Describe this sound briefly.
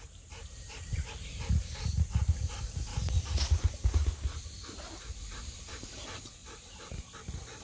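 Golden retriever panting in quick, even breaths.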